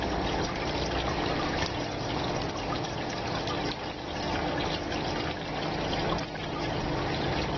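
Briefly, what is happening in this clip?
Water trickling and pouring into an aquaponics fish tank, a steady splashing flow over a low constant hum.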